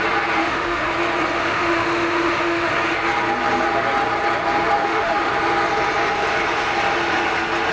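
Electric jet water pump running steadily with a motor hum and whine, charging the system and building water pressure. It stops abruptly near the end.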